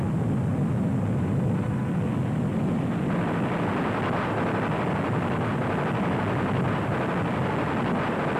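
Steady, dense roar of aircraft engine noise, growing fuller and brighter a few seconds in.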